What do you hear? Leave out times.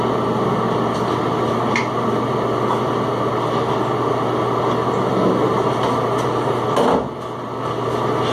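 A steady mechanical hum and hiss, like a room fan running.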